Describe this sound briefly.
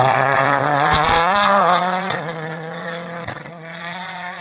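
Toyota Yaris WRC rally car's turbocharged 1.6-litre four-cylinder engine revving up through the gears.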